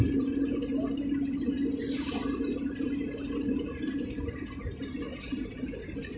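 Steady engine and road noise inside a moving car, with a constant low hum.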